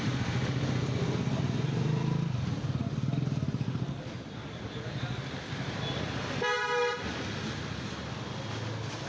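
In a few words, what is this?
street traffic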